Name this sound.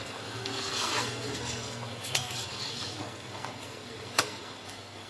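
spoon stirring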